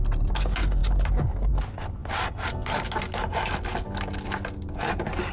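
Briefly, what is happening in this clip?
Product packaging being handled.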